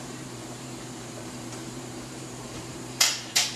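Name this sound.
cookware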